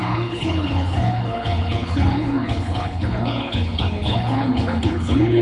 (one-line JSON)
{"title": "石城復興宮, Dongshi Dist., Taichung City - Community party", "date": "2017-11-01 19:53:00", "description": "Community party, traffic sound, Binaural recordings, Sony PCM D100+ Soundman OKM II", "latitude": "24.29", "longitude": "120.79", "altitude": "290", "timezone": "Asia/Taipei"}